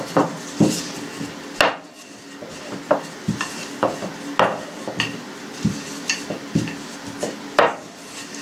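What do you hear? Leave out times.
Wooden rolling pin rolling out dough on a floured stone worktop: irregular knocks and clacks as the pin rolls, is lifted and set back down on the board, a few of them sharp and loud.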